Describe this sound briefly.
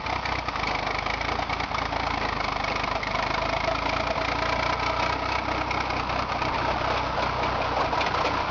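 John Deere 350B crawler dozer/backhoe engine running steadily while the machine is operated.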